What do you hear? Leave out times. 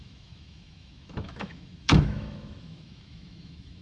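Chevrolet van doors being shut.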